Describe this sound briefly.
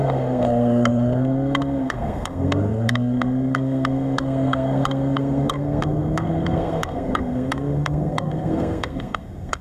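A Lada VAZ-2106's four-cylinder engine revving up and down as it drives through loose sand.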